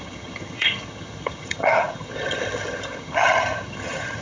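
Heavy breaths and sniffs, hissing in and out in three short bursts, from eaters working through fuchka each stuffed with a hot green chili; a single sharp click comes about a second in.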